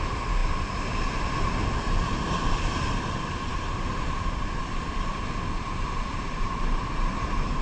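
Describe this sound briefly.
A boat motor running steadily under wind noise on the microphone.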